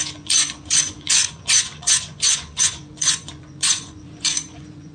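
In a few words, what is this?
ratchet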